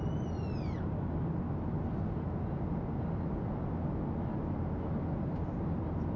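Steady cabin noise inside a Boeing 737-800 airliner, the continuous low rush of its engines and air. Near the start a short whistle-like tone slides down in pitch for about a second.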